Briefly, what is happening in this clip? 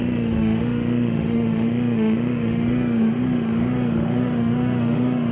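Diesel pickup truck pulling a sled.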